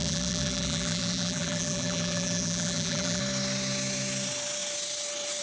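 Efbe-Schott mini hand vacuum cleaner's motor running steadily: a high whine over a loud hiss of air, with a low hum underneath that drops away about four and a half seconds in.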